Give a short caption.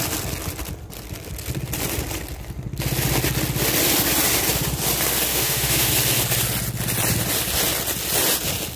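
Thin plastic bag rustling and crinkling in irregular bursts as it is handled and opened.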